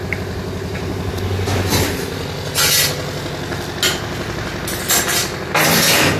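A steady low engine hum, with a few short noisy scuffs over it; the loudest comes near the end.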